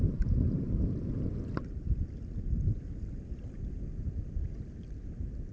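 Wind buffeting the microphone outdoors, a low rumbling noise that eases off a little, with a faint click about two seconds in.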